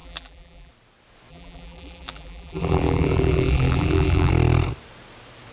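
A sleeping Neapolitan mastiff snoring: one long, deep snore of about two seconds, starting about three seconds in.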